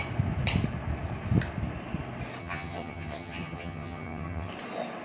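Metal spoons scraping and clinking against stainless steel bowls while eating, with a few sharp clinks spread through.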